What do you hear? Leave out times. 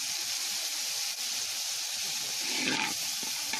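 Spice paste and powdered fish masala sizzling in hot oil in a large cast-iron karahi.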